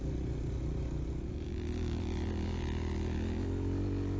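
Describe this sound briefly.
Enduro motorcycle engine running under way.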